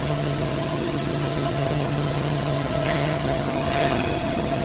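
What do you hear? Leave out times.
Tyne and Wear Metro Class 994 Metrocar standing at the platform with its doors open.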